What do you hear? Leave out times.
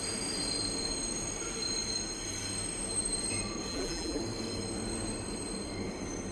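New York City subway train braking, its steel wheels squealing on the rails in several high, steady tones that come and go and overlap, over the rumble of the moving cars.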